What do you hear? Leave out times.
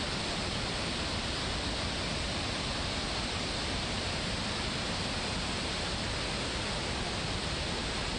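A river waterfall pouring over a broad, low rock ledge, making a steady rushing of water that does not change.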